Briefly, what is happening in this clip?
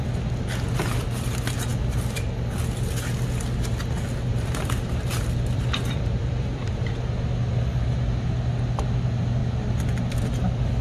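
Aluminium foil crinkling and tearing in scattered crackles as gloved hands pull a foil wrap open.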